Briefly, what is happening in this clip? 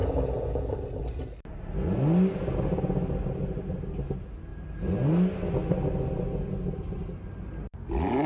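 Modified BMW F-chassis 3 and 4 Series exhausts, running valved sport axlebacks or catless downpipes, revved in one quick blip after another, each rising and falling in pitch.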